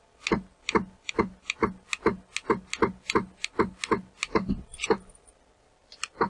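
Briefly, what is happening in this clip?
CNC mini mill's Z-axis stepper motor jogging the spindle down.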